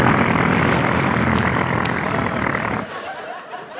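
A man's vocal impression of a diesel submarine engine, made close into a handheld microphone: a rough, noisy rumble lasting about three seconds that stops suddenly.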